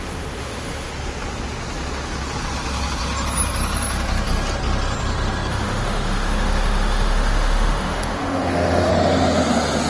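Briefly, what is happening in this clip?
A bus and cars passing on a wet road.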